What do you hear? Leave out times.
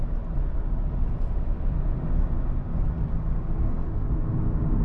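Car driving at speed, heard from inside the cabin: a steady low rumble of engine and tyres on the road.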